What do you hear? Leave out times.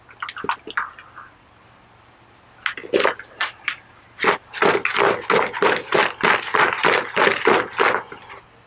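Hands mixing raw turkey pieces with dry seasoning in a plastic bowl.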